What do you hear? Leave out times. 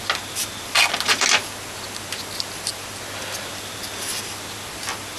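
Small parts of a dismantled starter relay clicking and tapping as they are handled and fitted together by hand: a few sharp clicks.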